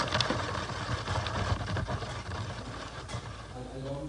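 Beyblade spinning on its worn-flat Nothing tip, a faint whirring hiss with a few light ticks that fades steadily as the top slows.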